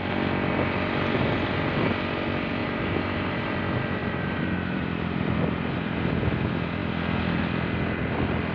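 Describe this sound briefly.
Motorcycle engine running under way with road and wind noise.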